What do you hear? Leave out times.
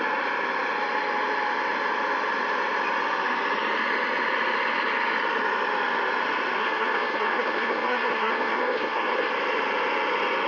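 International Harvester Dresser TD15C crawler dozer running while it pushes soil with its blade: a steady engine and machinery noise.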